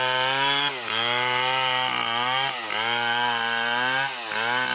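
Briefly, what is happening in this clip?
Stihl 070 two-stroke chainsaw ripping lengthwise through a jackfruit log.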